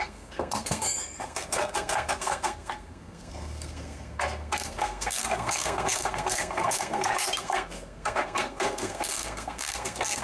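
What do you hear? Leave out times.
Ratchet wrench clicking in fast runs, with short pauses, as it undoes the bolts on an exhaust clamp.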